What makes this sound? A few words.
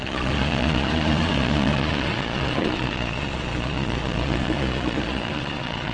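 truck engine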